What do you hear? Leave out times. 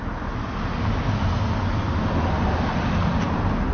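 A car driving along the road close by.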